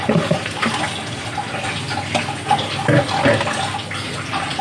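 Wet, raw fish pieces tipped from a plastic bowl into a cooking pot and shifted into place by hand: wet slaps and a few knocks, the loudest about three seconds in.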